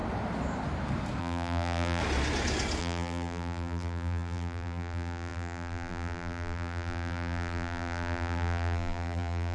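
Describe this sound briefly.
Road traffic on a village street over a steady low rumble.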